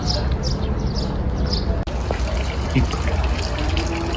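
Water trickling and dripping at a mineral spring, heard after a cut about two seconds in; before the cut, a run of short high chirps.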